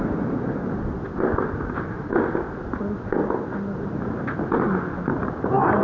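Tennis rackets striking the ball in a rally: sharp pops about a second apart, five in all, the first the loudest, over a low steady crowd murmur.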